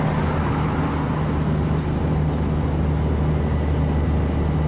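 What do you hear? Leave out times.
Cabin sound of a 2007 New Flyer D60LFR articulated diesel bus under way: its Cummins ISM inline-six engine runs with a steady low drone under road and body noise.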